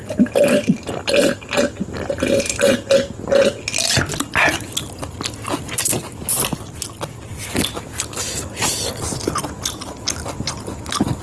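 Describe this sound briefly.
Close-miked mouth sounds of a man chewing and licking curry gravy off his fingers, with many sharp wet smacks and clicks.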